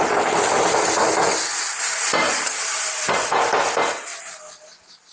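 Sliced onions caramelizing with sugar and soy sauce, sizzling and scraping in a frying pan over a gas flame as the pan is worked, with a few sharp knocks of the pan between about two and three and a half seconds in; the sizzling dies down near the end.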